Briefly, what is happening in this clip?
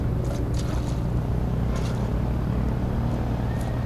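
A steady low engine rumble, with a few faint short hisses over it.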